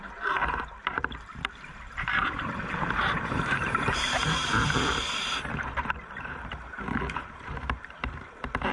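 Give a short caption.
A scuba diver breathing underwater through a regulator.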